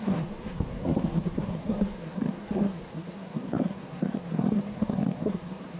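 Footsteps in snow, walking downhill over rough ground: a string of soft, uneven steps, about two a second.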